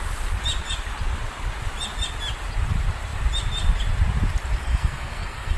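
A small bird chirping in short clusters of two or three quick high notes, repeated every second or two, over a steady low rumble.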